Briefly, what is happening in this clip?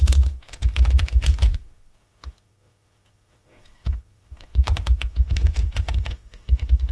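Fast typing on a computer keyboard: dense runs of key clicks.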